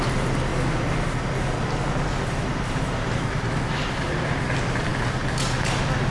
Soundscapes > Indoors
UnionStation TrainStationGateAmbience Quiet
Recording of Terminal Ambience taken at Union Station Train Terminal on 12-25-2023. recorded with Zoom H5-XY mic